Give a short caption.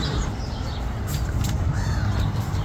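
Birds chirping and calling with many short, high notes and a few brief whistles, over a steady low rumble.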